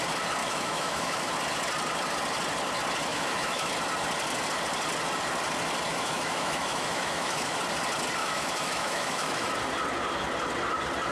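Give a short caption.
Diesel freight train rolling through, with a steady rumble of wheels on rail.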